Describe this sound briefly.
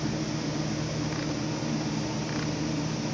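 A steady, unchanging mechanical hum with a low drone, like a fan or air-conditioning unit running, with a few faint ticks.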